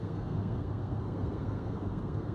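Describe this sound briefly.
Steady road noise of a car driving at motorway speed, heard inside the cabin: tyre and engine drone, strongest low down, even throughout.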